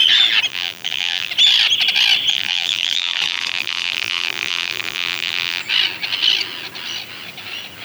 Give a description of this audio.
Local Birds, Summer, Morning time